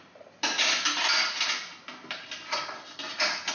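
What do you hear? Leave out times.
Metal wire grill plate of a portable charcoal barbecue clattering and clinking as it is set onto the bowl.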